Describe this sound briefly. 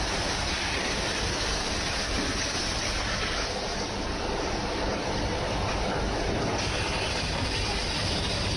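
KIRA KN40Vb vertical machining center running through an axle-flange cycle. It gives a continuous hissing spray.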